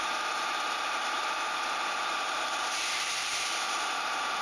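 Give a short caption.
Pneumatic wire stripping and terminal crimping machine running with a steady hum.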